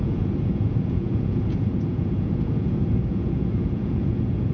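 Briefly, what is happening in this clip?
Cabin noise inside a Boeing 737-800 on approach: its CFM56-7B turbofan engines and the rush of air over the airframe make a steady low drone.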